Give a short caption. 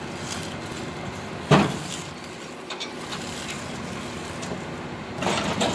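A truck engine running steadily.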